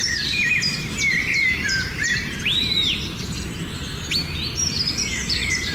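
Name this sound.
birds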